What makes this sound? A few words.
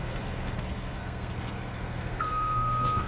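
backup alarm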